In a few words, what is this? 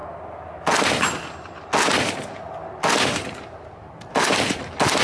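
rifle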